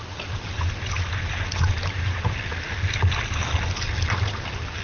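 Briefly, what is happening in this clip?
Choppy water splashing and slapping against the hull of a moving kayak.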